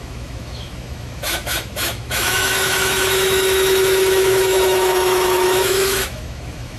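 Cordless drill driving a screw into the wooden sides of a box: three short trigger blips, then one steady run of about four seconds that stops abruptly.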